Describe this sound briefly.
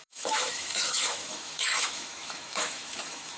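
A metal spoon stirs and scrapes scrambled egg masala around a non-stick frying pan in about six short strokes, with a faint sizzle of the frying underneath.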